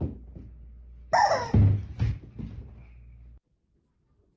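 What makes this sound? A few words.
rubber chicken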